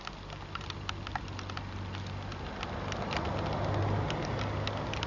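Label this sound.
train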